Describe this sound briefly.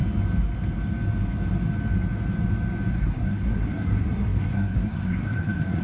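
Boeing 757-300's jet engines heard from inside the cabin as thrust is added.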